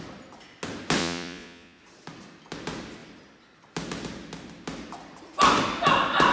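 Gloved punches landing on a heavy punching bag: about ten sharp thuds at an uneven pace. A harder three-punch combination near the end makes the bag's hanging chains ring.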